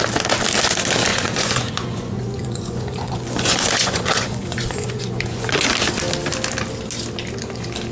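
Brussels griffons chewing crunchy freeze-dried fish treats, heard as three short bouts of crackly crunching.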